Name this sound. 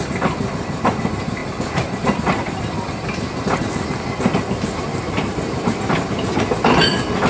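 train wagons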